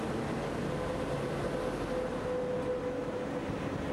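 OSE class 220 locomotive and its passenger coaches rolling slowly past along the platform: a steady rolling rumble with a humming tone over it.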